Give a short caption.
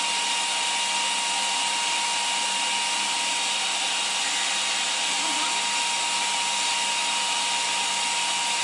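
Surface grinder running steadily.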